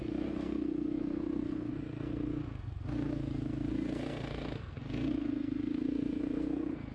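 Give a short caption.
An engine running steadily at speed.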